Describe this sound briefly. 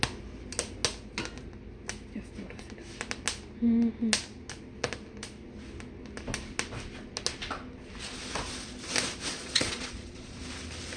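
Metal tongs clicking and knocking against the gas stove's grates as charred poblano peppers are turned over the flame, in scattered sharp taps.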